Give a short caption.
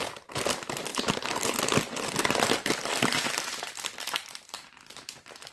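Shiny plastic snack bag crinkling as hands squeeze, fold and pull it open, in a continuous crackle broken by a few brief pauses.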